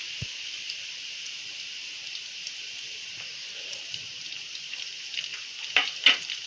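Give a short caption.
Garlic and mustard and cumin seeds sizzling steadily in hot oil in an aluminium kadhai, with fine crackles throughout.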